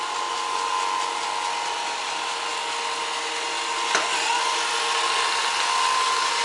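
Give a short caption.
Old-model iRobot Roomba robot vacuum running on carpet: a steady motor whine whose pitch sags for a moment several times, with a few sharp clicks.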